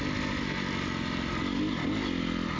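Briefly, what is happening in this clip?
Honda CRF250R's single-cylinder four-stroke engine running under way, its revs rising and falling as the rider rolls on and off the throttle and shifts.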